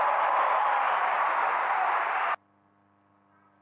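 Crowd applause after a point, a loud dense clapping that cuts off suddenly about two and a half seconds in, leaving near silence with a faint hum.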